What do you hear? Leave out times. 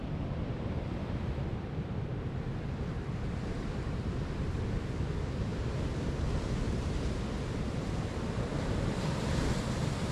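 Ocean surf breaking and washing over rocks, with wind buffeting the microphone.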